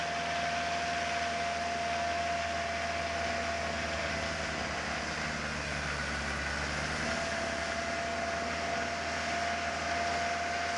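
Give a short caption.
McCormick compact tractor's diesel engine running steadily under load, driving a front-mounted two-stage snowblower as it throws snow, with a steady whine on top.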